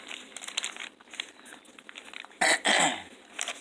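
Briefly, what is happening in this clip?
Plastic packaging crinkling and rustling as it is handled and worked open.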